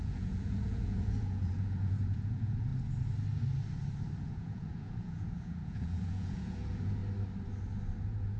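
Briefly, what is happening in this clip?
Road traffic.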